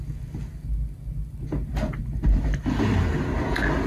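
A cardboard shoe box handled by hand: a few faint taps, then one sharp knock about two and a half seconds in, followed by a hand rubbing and rustling over the box's surface, with another tap near the end.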